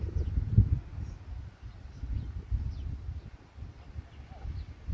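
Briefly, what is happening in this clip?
Wind buffeting the microphone.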